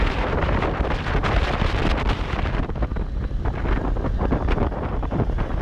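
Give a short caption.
2022 Indian Springfield Dark Horse's air-cooled Thunder Stroke 116 V-twin running under way, with wind buffeting the microphone.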